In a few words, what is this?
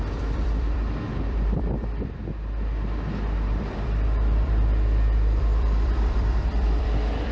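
diesel train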